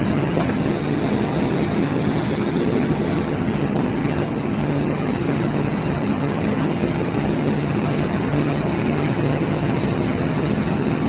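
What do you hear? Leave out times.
Fast river rapids rushing steadily over rocks, a constant roar of whitewater.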